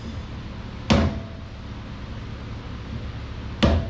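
Two sharp hammer blows on steel, about a second in and near the end, each followed by a brief metallic ring. The hammer is striking a wrench or part on the car's rear coilover shock to break a stuck fastener loose. A steady low shop hum runs underneath.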